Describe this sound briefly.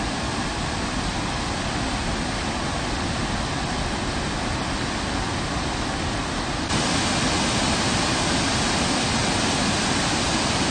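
Swollen floodwater in a rain-fed canal rushing and pouring over a bridge's vents like a waterfall, a steady heavy rush.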